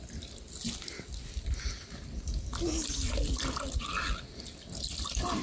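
Liquid poured from a thermos flask into a small drinking glass, with a few light clicks.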